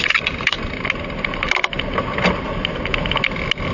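Fat tire bike rolling over dune sand: irregular sharp clicks and rattles from the bike over a steady hiss.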